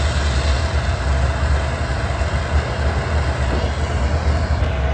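Steady roar and hiss of gas-oxygen torch flames heating glass on a glassworking lathe, over a low steady hum. The highest part of the hiss thins slightly about four and a half seconds in.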